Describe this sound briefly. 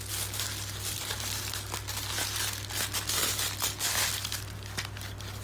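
Plastic courier mailer bag and its white inner wrapping crinkling and rustling as they are torn open and handled by hand, with a few sharp snaps of the plastic.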